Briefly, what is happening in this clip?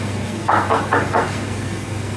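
Kitchen work: sharp knocks in short pairs and clusters, about three groups, over a steady low hum.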